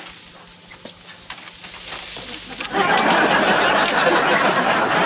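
Strings of a bead curtain clicking and rattling as a man pushes through it and gets tangled in the strands. About three seconds in, a studio audience starts laughing loudly and keeps on.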